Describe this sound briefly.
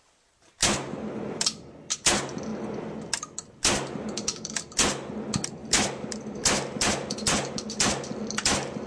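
Saiga 12 semi-automatic 12-gauge shotgun firing a long run of rapid shots, each with a ringing echo. A sparser string follows.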